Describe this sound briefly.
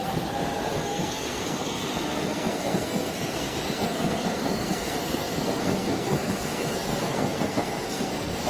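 New York City Subway R160 train pulling out of the station: its traction motors whine and rise in pitch as it picks up speed.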